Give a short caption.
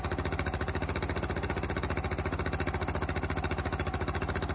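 Suzuki DR650's single-cylinder four-stroke engine starting up through a Kajimotor aftermarket exhaust with its silencer cone installed. It idles steadily.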